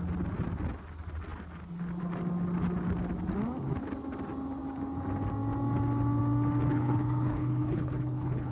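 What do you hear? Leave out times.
Car engines heard from inside the tuned MK7 GTI, with a V8 car running alongside: a steady cruising note.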